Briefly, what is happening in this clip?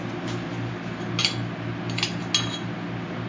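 Metal tools and parts clinking against an iron-block 6.0 LQ4 LS engine as the camshaft is freed and drawn out of the block: scattered sharp clicks and clinks over a steady low hum.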